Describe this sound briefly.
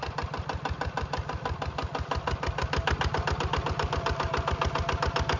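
Single-cylinder diesel engine of a two-wheel walking tractor chugging steadily under load as it pulls a plough through dry paddy soil.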